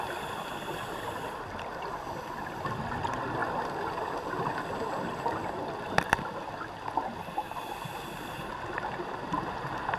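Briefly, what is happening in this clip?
Underwater rush of water around the camera.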